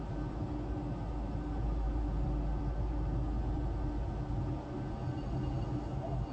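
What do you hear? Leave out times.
Heavy diesel engine of a crane running steadily, heard from inside the operator's cab as a constant low rumble with a steady hum.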